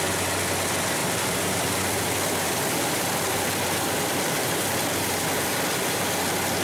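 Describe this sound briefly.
Rice combine harvester running steadily as it harvests: a constant low engine hum under an even mechanical rush.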